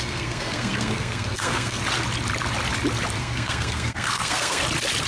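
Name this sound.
pool water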